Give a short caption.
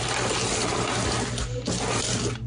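Plastic bag rustling and crinkling, with small clicks of jewelry pieces knocking together, as a hand rummages through it and pulls items out onto a table.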